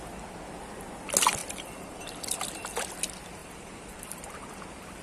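A small river fish released back into a shallow stream: one splash about one and a half seconds in, then a few smaller splashes and drips, over the steady running of the stream.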